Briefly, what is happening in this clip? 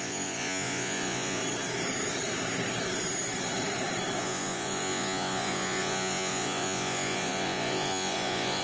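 Turboprop engine of an ATR 72 airliner running on the ground: a loud, steady rush of engine and propeller noise with a thin, steady high whine above it.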